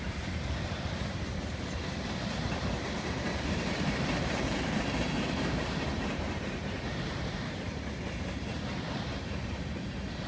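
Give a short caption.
CSX freight train's diesel locomotive horn sounding a few brief notes.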